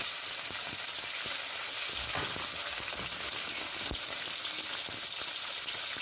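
Chopped onions sizzling steadily in hot oil in a kadai. A metal ladle clicks and scrapes against the pan a few times as they are stirred.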